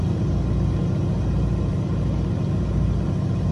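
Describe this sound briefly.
Boat engine idling steadily, a low, even running sound with a fast throb underneath.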